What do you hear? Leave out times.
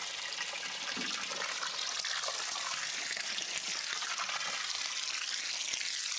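Red wine pump-over: Syrah juice sprays from a hose nozzle onto the cap of grape skins in a fermentation tank, making a steady splashing hiss of liquid on the skins.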